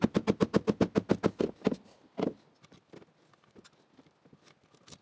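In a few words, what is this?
ratchet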